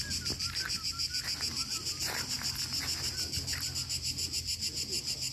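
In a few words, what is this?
insects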